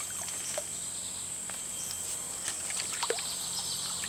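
Outdoor stream-side ambience: a steady high-pitched insect drone, with scattered light clicks and rustles close to the microphone.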